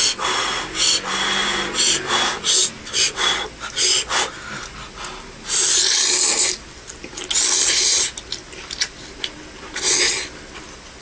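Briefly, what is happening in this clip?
A person eating instant ramen: several loud slurps of noodles.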